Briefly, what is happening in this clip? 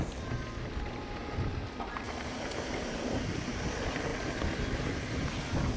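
Wind buffeting the microphone of a camera on a moving mountain bike, over the crunch and rattle of knobby tyres rolling on a gravel dirt track.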